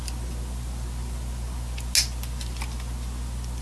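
Small flush cutters snipping a plastic casting stem off a styrene strip: one sharp snip about two seconds in, with a few faint ticks of the tool and the hands before it.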